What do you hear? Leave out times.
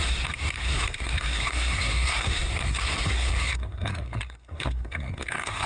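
Wind rushing over a GoPro camera mounted on a kayak on a moving car's roof, with road rumble beneath.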